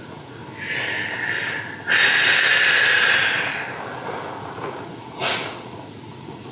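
A person breathing audibly: a drawn breath, then a longer, louder exhale like a sigh that fades away, and a short sniff about five seconds in.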